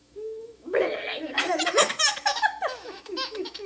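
A baby laughing: a short vocal sound, then from about a second in a run of rapid, high-pitched belly laughs and giggles that thin out near the end.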